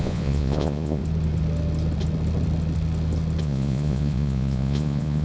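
Outboard motor of a small aluminum boat running at a steady speed under way, a constant low drone with a few faint clicks from the hull.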